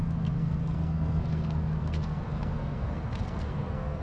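Steady low rumble of distant road traffic, with footsteps crunching on gravel and dead leaves every so often.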